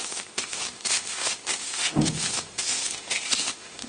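Oil-blotting (anti-shine) paper crinkling and rustling in irregular crackles as it is handled and dabbed over the face to take off shine.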